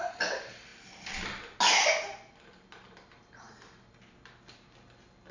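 Short vocal sounds from a person: one brief voiced note, then three loud breathy bursts in the first two seconds. After that come light, scattered clicks of plastic toys handled on a wooden floor.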